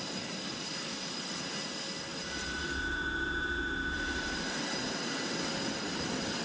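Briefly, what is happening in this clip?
Fighter jet engines running on a carrier flight deck: a steady jet rush with several constant high whining tones.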